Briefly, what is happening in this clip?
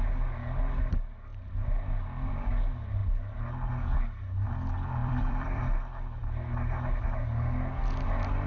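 2019 Yamaha EX WaveRunner's three-cylinder four-stroke engine running under way, with water and wind rushing past. The engine pitch shifts up and down several times as the throttle changes.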